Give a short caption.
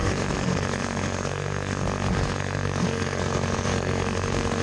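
Dirt-track racing go-kart engine at race speed, heard from on board, its pitch rising and falling as the kart works through the laps.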